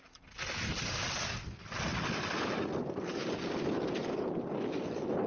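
Slalom skis scraping and carving loudly across hard snow as a racer passes close by, starting suddenly about half a second in, with sharp clacks of slalom gate poles being knocked.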